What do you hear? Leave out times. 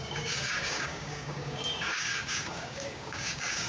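Chalk scratching on a small chalkboard as a word is written: faint, short, irregular strokes.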